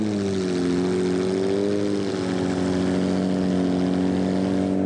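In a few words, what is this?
truck engine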